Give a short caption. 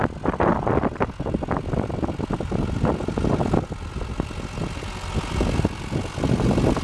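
Tractor engine running steadily under load as it pulls a seed drill, with wind gusting on the microphone.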